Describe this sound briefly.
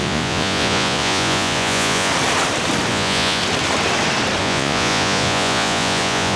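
Steady rush of surf and breaking waves, with wind buffeting the microphone.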